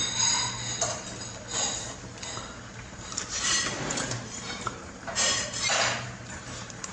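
Chopsticks and tableware clinking and tapping while eating, in scattered knocks, the loudest about five and a half seconds in.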